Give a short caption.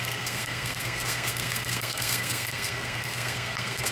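Paper being folded and creased by hand for origami: scattered crinkles and short, sharp rustles at irregular intervals.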